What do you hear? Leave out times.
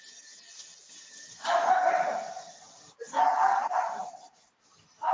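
A dog barking repeatedly over a video-call microphone.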